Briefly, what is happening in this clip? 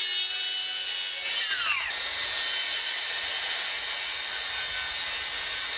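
DeWalt FlexVolt 60V cordless circular saw ripping a taper along a cedar board, its motor running steadily under load.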